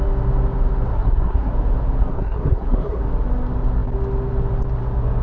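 Car driving at highway speed: steady road and engine noise with a deep rumble.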